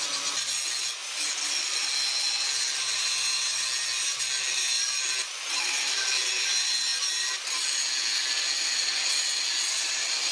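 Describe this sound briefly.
Angle grinder cutting into a steel wagon leaf spring clamped in a vise.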